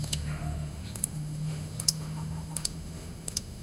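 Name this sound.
water drops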